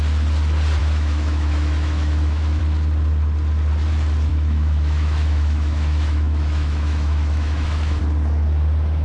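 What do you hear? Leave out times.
Outboard motor running steadily at trolling speed, with a low hum under water washing and splashing past the hull in repeated surges, and wind on the microphone.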